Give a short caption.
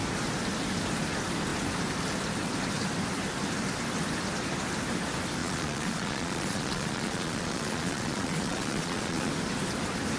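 Rain falling steadily: an even hiss of rainfall with faint scattered drop ticks, unchanging throughout.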